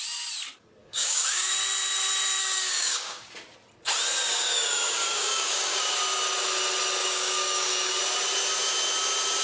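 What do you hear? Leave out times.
Brushed motor of a 20 V Tonfon (Xiaomi) cordless drill/driver whining as it drives a long 130 mm hex-head screw into wood without a pilot hole. It runs in three bursts, the first speeding up as it starts and the last, longest one dipping a little in pitch under load. The screw goes in without stalling the motor.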